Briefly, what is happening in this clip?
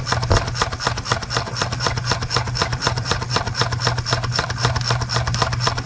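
Model Rider-Ericsson hot air pumping engine running right along, its linkages giving a rapid, even clicking with every turn of the flywheel, over a steady low hum.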